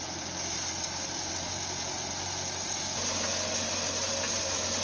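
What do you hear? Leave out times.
Tractor-driven gram (chickpea) thresher running steadily under load, its threshing drum and fans mixed with the tractor's diesel engine at steady revs.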